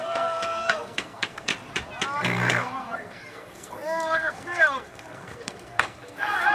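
Players and spectators shouting and calling out over one another, with scattered sharp clicks among the voices. Near the end several voices grow louder together.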